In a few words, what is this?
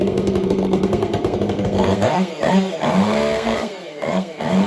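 chainsaw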